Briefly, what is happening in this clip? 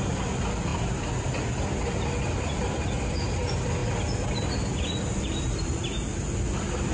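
Steady low rumble of city traffic heard across a park.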